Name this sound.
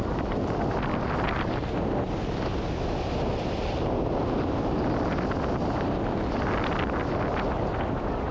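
wind noise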